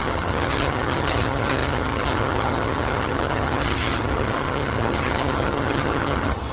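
Steady low hum with an even rushing noise, the sound of machinery running, with a few light clicks. It cuts off suddenly near the end.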